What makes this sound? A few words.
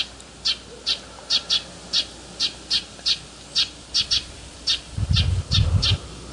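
bird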